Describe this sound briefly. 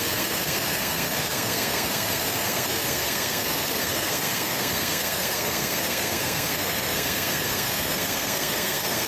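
Fountain water pouring in a sheet down a long wall and splashing into the pool below: a steady, even rush.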